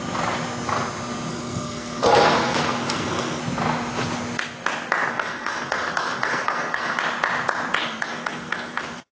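A horse's hoofbeats as it canters on arena footing, building in the second half to a run of sharp, evenly spaced clicks, about four a second. The sound cuts off suddenly near the end.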